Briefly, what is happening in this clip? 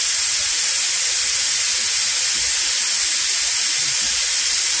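Compressed air at about 100 psi venting through a 25-foot 3/8-inch air hose with 1/4-inch quick-connect fittings and a flowmeter.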